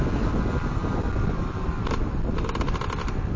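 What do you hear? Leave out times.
Yamaha F1ZR's two-stroke single-cylinder engine accelerating through the gears, with wind rushing over the microphone.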